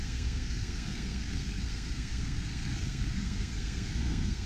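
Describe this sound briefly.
Seljalandsfoss waterfall's falling water close up: a loud, steady rush with a heavy low rumble.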